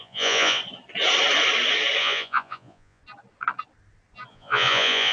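A person drawing on an e-cigarette and breathing out the vapour. A short breath comes first, then a long airy inhale through the device lasting about a second and a half, a few small mouth clicks, and a long breathy exhale near the end.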